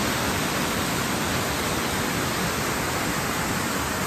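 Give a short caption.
Mountain torrent rushing over rocks.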